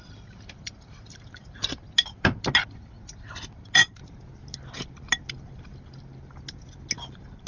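Metal spoon clinking and scraping against a porcelain bowl as it stirs soy milk: a scattering of light clinks, the sharpest about two and a half and three and a half seconds in.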